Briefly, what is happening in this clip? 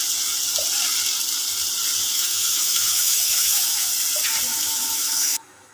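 Chicken pieces sizzling as they fry in oil in a pan, with a slotted spatula scraping and clinking against the pan as they are stirred.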